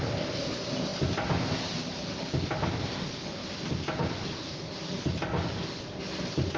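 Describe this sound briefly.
Industrial fan-guard wire spot welding machine and its wire feeder running: a steady hiss with frequent sharp metallic knocks and clacks at irregular intervals.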